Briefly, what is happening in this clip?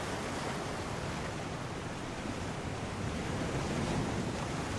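Sea waves washing on a rocky shore, a steady rushing noise with wind buffeting the microphone.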